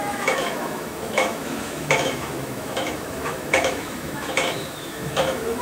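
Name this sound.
ticking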